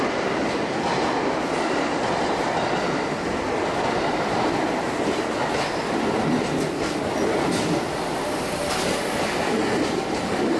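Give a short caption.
JR West 221 series electric multiple unit pulling away and gathering speed.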